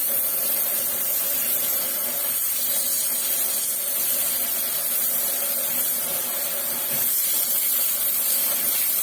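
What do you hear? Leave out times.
Victor oxy-fuel cutting torch hissing steadily as it cuts through 30 mm Hardox steel plate.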